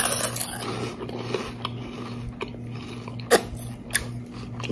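A person biting into and chewing Monster Munch roast beef corn snacks: a crunchy bite at the start, then scattered crunches as they are chewed, the sharpest about three and a half seconds in. A steady low hum runs underneath.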